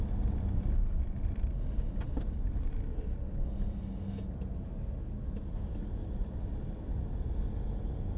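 Motorhome engine and road noise heard from the cab as it drives slowly, a steady low rumble.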